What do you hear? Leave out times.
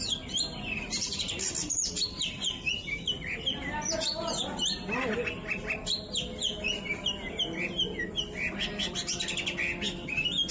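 Caged long-tailed shrike (cendet) singing: fast runs of repeated high, chattering notes in bursts with short pauses.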